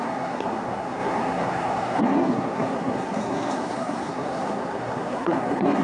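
Distant Fourth of July fireworks exploding: a sharp bang about two seconds in, then two more close together near the end, over the steady hiss and hum of busy street traffic below.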